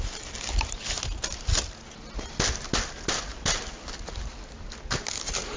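Dry reed thatch being worked by hand on a roof: a run of sharp, irregular snaps and crackles from the reed stems, the loudest clustered about two and a half to three and a half seconds in, over a low rumble.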